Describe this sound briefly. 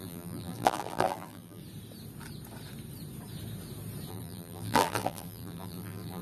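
Mud-caked plastic toy vehicles being picked up and set down into a plastic tub.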